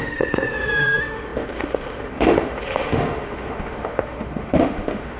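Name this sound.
fireworks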